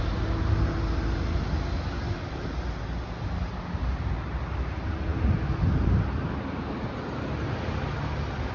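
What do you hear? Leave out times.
Road traffic going by, with wind buffeting the microphone.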